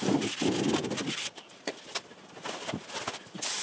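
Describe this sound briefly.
Melamine foam sponge (magic eraser) scrubbing an aluminium surface clean of grime, in irregular rubbing strokes with small knocks and scrapes.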